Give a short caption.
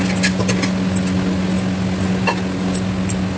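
Scattered light clicks and knocks of plastic food containers, lids and utensils being handled at a kitchen counter, over a steady low hum.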